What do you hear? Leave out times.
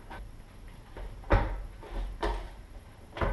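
Tubular roller-shutter motor being turned and pushed into its metal winding tube, knocking and scraping against the tube: a few light taps.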